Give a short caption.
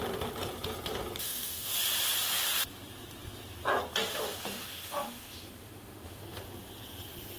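Sliced onions and cumin seeds sizzling in hot oil in a metal pot, with a steel ladle scraping and knocking against the pan as they are stirred.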